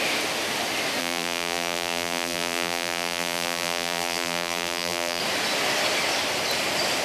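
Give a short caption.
Steady outdoor ambience: an even, soft hiss of open air around trees.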